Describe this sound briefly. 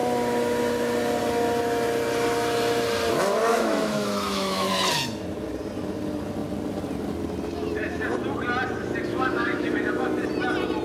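Sport motorcycle engine held at high revs during a drag-racing burnout.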